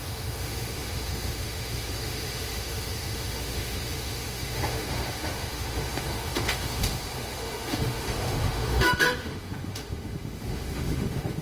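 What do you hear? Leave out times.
TECO Line replica Birney streetcar running along its track, its motor and wheels making a steady noise.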